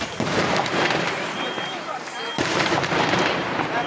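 Daytime aerial firework shells bursting overhead: two sharp bangs about two seconds apart, each followed by an echoing tail.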